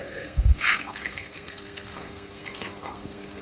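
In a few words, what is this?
dripping water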